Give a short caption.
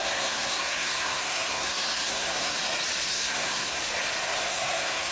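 A CNC plasma cutting torch cutting steel plate gives off a loud, steady hiss.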